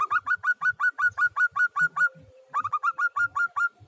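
Zebra dove (perkutut) calling: two quick runs of short, clear repeated notes, about seven a second. The first run lasts about two seconds; the second, about a second long, follows a brief pause.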